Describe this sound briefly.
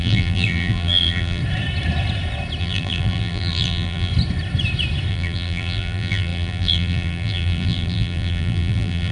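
Distant freight train wagons rolling past, a steady low rumble on the rails, with many short bird chirps scattered over it.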